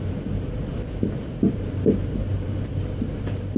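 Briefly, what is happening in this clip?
Marker pen writing on a whiteboard: faint, irregular short strokes of the felt tip as words are written out.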